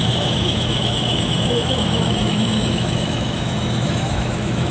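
HO-scale model train rolling along the track: a steady high whirr and fine clatter from its motors and metal wheels on the rails, easing off a little after about three seconds as the cars pass on.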